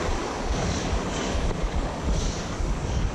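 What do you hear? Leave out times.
Wind buffeting the camera microphone: a steady rushing hiss with gusty low rumbles.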